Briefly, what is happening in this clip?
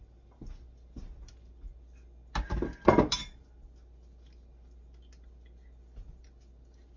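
Clatter of a plate and cutlery being handled: a few light knocks.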